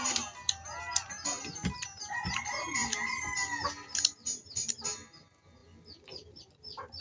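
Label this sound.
chicken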